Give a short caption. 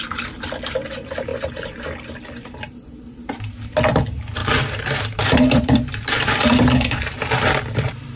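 Kitchen handling sounds: scattered clicks and knocks of utensils and a waffle maker over a low steady hum.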